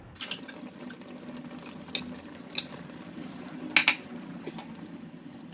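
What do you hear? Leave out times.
Metal spatula stirring vegetables in a simmering sauce in a steel wok, with many sharp clinks and scrapes of the spatula against the pan.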